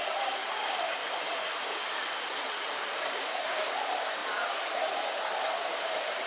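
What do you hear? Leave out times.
Steady, even outdoor hiss with no distinct events, under a faint wavering murmur.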